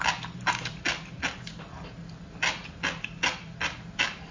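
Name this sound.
chewing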